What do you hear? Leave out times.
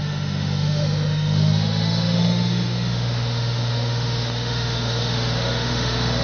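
Tractor engine running, its pitch rising and falling back in repeated swells as the throttle is opened and eased off several times.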